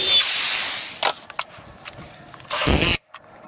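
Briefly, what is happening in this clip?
Cordless drill boring into a wooden beam overhead.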